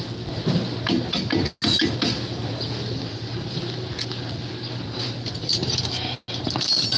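A cast-iron brake drum being worked back onto a van's rear hub and wheel studs by hand: scattered metallic clicks, knocks and scrapes, a cluster about half a second in and more near the end.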